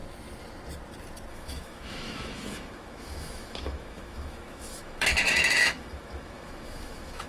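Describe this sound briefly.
Hard plastic Nendoroid parts and a clear plastic stand handled and fitted together: light clicks and rubbing.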